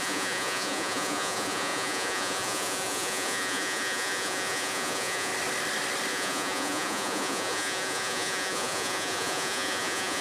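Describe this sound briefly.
Drill press fitted with a router bit, routing out the inside of an MDF blank, with a dust-collection vacuum hose drawing off the dust at the cut.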